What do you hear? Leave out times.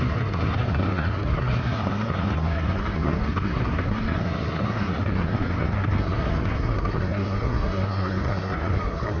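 Motorcycle riding at steady road speed, heard from a camera mounted on the bike: engine running with dense wind rush on the microphone, level and unbroken throughout.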